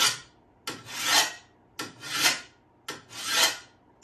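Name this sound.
file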